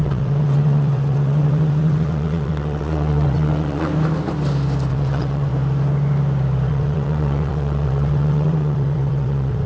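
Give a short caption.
Lifted Jeep Wrangler's engine running at low revs while rock crawling, its pitch rising and falling with the throttle. A few short knocks along the way.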